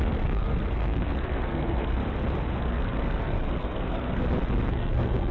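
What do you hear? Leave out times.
Loud, steady buzzing hiss on a small indoor FPV quadcopter's flight recording, changing little throughout.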